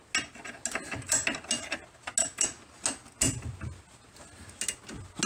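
Ratchet wrench clicking in short, irregular strokes with metal clinks of the socket and tools, as a bolt on the front sway bar is loosened.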